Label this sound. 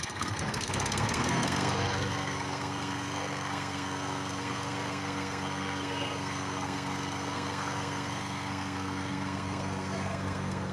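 lawn mower engine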